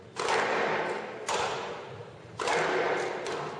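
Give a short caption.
Squash rally.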